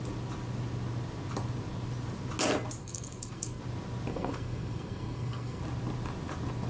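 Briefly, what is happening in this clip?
Small metallic clicks and taps of tweezers and a small screwdriver handling tiny screws on a Kodak Retina IIIc rangefinder assembly.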